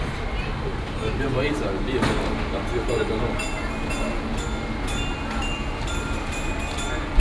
Löhrrondell, Children's day, Koblenz, Deutschland - Löhrrondell 10
Binaural recording of the square. Second day Tenth of several recordings to describe the square acoustically. You hear a sound installation on the floor and a 'Hau den Lukas'.
Koblenz, Germany, 20 May, 11:30